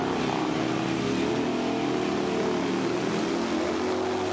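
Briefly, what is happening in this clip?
Harley-Davidson Sportster air-cooled V-twin engines revving hard for burnouts and stunt riding, the pitch swinging up and down continuously as the throttle is worked.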